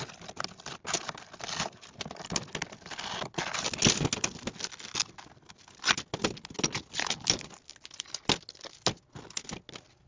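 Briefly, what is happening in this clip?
Shattered boron carbide ceramic tile of an eSAPI armour plate being pried up by hand from its polyethylene backing.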